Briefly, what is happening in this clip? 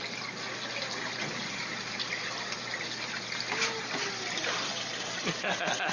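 Steady sizzle of sauced freshwater eel cooking on foil on a tabletop grill.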